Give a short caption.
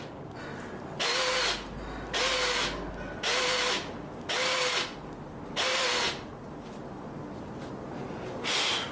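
Porter-Cable 20V cordless drill boring into a wooden beam, its motor whining.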